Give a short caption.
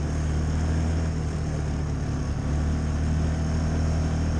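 Yamaha ATV's single-cylinder four-stroke engine running under throttle on a trail ride, a steady low note.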